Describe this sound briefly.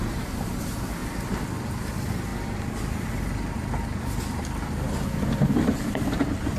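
Vehicle engine running steadily at low revs.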